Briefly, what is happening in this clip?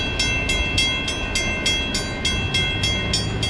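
Freight train of tank cars rolling through a grade crossing, its rumble thinning as the last cars pass, while a Western-Cullen-Hayes mechanical crossing bell rings steadily in rapid strokes.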